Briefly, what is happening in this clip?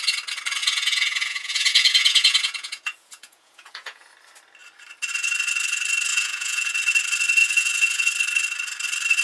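Small hand files rasping back and forth on the wooden edge of a guitar body's f-hole, smoothing its curves, in runs of strokes with short pauses between them. The last long run carries a thin, steady squeal.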